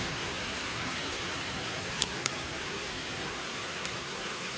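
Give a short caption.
A steady rushing hiss.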